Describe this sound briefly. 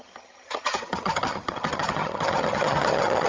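Balls rolling down a marble run's clear plastic tubes, a dense rattling clatter of rapid knocks. It comes in three long runs.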